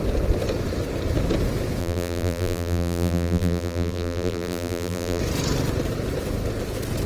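Motorcycle engine running steadily at cruising speed, with wind rumbling on the microphone as it rides. Another motorcycle passes briefly about five and a half seconds in.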